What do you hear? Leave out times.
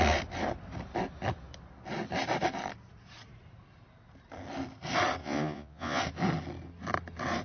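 Flat metal file rasping back and forth in a narrow slot sawn into a thin wooden board, in quick repeated strokes, finishing the sawn slot smooth.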